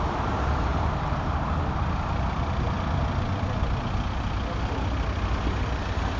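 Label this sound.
road traffic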